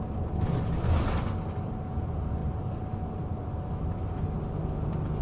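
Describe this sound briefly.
Inside a moving city bus: steady engine and road rumble with a faint steady whine.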